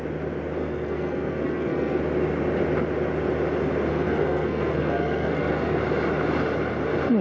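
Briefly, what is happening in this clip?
International semi trucks' diesel engines running at low speed as the rigs pull slowly through a truck stop, a steady low engine hum.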